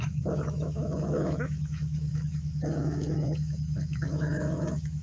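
Pit bull puppies growling at a shared food pan while they eat, in three short rough bouts, over a steady low hum.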